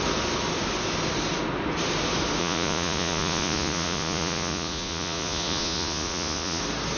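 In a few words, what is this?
spray gun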